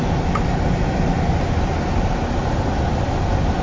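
Steady engine and road noise heard from inside the cabin of a moving car.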